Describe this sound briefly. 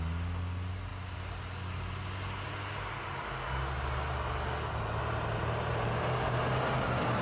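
Off-road vehicle's engine running under load as it pushes through deep snow.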